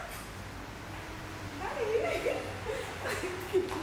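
Indistinct voices of a small group chatting and laughing, louder in the second half, with a few sharp clicks near the end.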